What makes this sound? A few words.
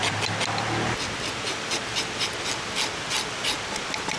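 knife scraping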